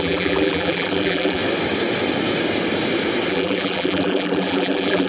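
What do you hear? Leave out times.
Container freight wagons rolling past close by.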